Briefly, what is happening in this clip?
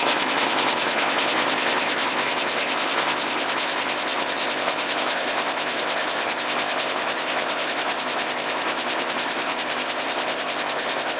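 Air jet weaving looms running at full speed: a loud, steady, very rapid mechanical clatter of repeated strokes.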